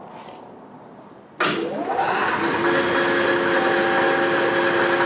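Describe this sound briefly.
A few light clicks.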